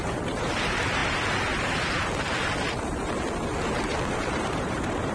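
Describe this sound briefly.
Wind rushing over the microphone of a camera riding on a moving motor scooter, a steady loud rumble with road noise underneath.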